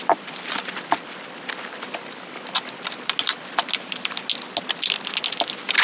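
Scissors snipping sewing thread near the start, then a small cloth pouch being handled and turned right side out: scattered soft rustles and light clicks of fabric, busier from about three seconds in.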